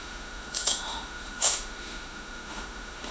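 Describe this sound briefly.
A crisp snack chip crunching as it is bitten and chewed.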